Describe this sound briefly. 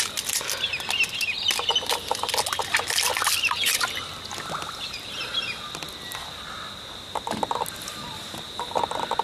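Birds calling, with scattered clicks and knocks and a steady high-pitched tone throughout.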